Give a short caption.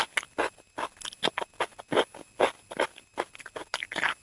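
Close-miked eating of rice and chicken curry by hand.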